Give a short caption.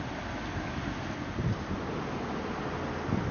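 Town street traffic.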